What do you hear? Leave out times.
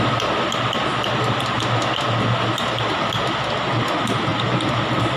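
Steady hum and water hiss of a running fish tank, with irregular sharp clicks.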